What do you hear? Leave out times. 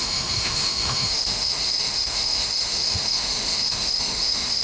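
Insects singing in a high, shrill chorus.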